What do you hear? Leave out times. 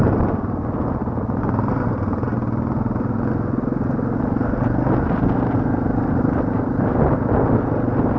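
Off-road motorcycle engine running steadily while the bike is ridden over a rough, stony track, heard close from the bike being ridden.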